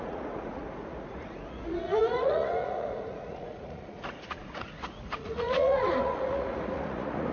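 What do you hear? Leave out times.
Underwater recording of whale calls: drawn-out cries that glide up and down in pitch.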